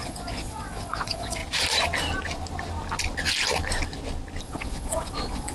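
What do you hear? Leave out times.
Close-up crunching and chewing of frozen watermelon.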